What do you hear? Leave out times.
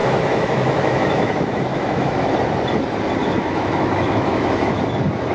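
NS 2200-class diesel-electric locomotive hauling vintage coaches slowly past: a steady diesel engine drone mixed with the clatter of wheels over rail joints.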